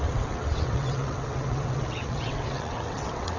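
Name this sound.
buzzing hum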